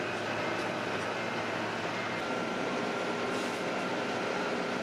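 Boat travel lift's engine running with a steady mechanical drone; its tone shifts about halfway through.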